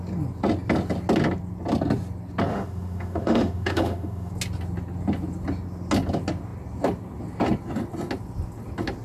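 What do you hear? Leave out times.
Car window regulator and its cables knocking and clicking against the metal inner door panel as it is worked by hand into the door cavity.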